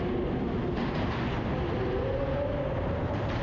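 Car driving through a road tunnel: steady loud road and wind noise, with an engine note that rises in pitch as it accelerates, once at the start and again over the next couple of seconds.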